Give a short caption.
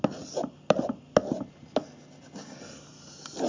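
Knife blade stroked along a sharpening stone in many quick, repeated strokes.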